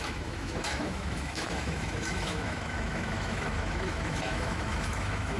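A handful of sharp metal clicks and clinks from hand tools working on a motorcycle engine, the loudest near the end, over a low steady rumble.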